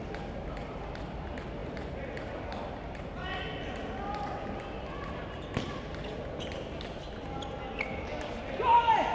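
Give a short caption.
Table tennis ball clicking off bats and table during a rally.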